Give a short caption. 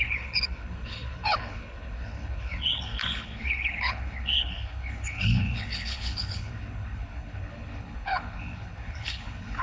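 Scattered short, high chirps and twitters, with a few sharp clicks among them.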